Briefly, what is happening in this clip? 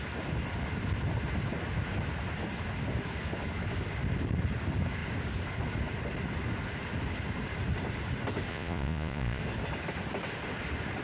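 Passenger train coaches running at speed: a steady rumble of steel wheels on the rails, with clatter over the track.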